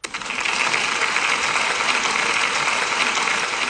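Crowd applause, likely a pasted-in recording: a dense, even clapping that starts suddenly about a third of half a second in and holds at one level.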